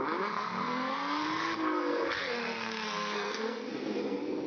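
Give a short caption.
An engine revving.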